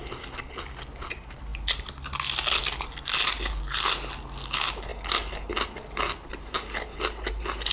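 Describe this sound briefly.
Close-miked chewing of raw cabbage and spicy papaya salad with rice noodles.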